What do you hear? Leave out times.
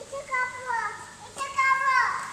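A toddler's high-pitched wordless vocalizing.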